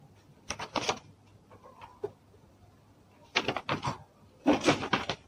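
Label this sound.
paper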